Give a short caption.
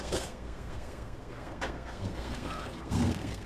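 Gloved hands tossing boiled chicken feet with chili powder in a large steel bowl: wet squelching and irregular knocks of the feet against the bowl.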